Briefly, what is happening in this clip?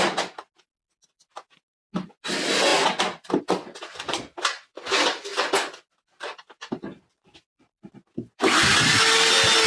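Corded electric drill boring holes through a wall cabinet's base panel at marked spots, into the support blocks behind it. It makes two long runs, the motor's pitch sagging and recovering as the bit bites, with short stop-start bursts of the drill in between.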